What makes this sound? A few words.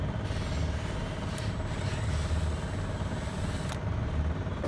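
cordless drill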